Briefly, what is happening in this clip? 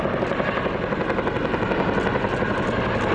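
A CH-47J Chinook helicopter flying overhead: its tandem rotors beat steadily over the sound of its turbine engines while it carries and releases a slung water bucket.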